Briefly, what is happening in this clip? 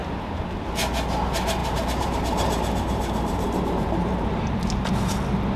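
Seasoning being poured onto minced pork in a mixing bowl.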